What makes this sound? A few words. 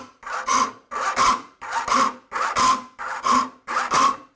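saw file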